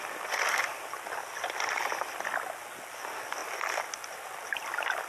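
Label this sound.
fish splash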